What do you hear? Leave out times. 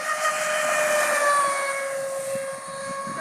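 Radio-controlled speedboat's motor running at speed with a steady high-pitched whine.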